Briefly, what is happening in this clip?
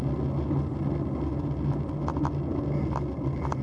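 Wind buffeting the microphone and bicycle tyres rolling over a packed-gravel road while riding, a steady low rumble.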